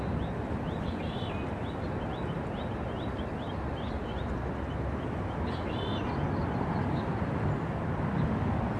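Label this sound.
bird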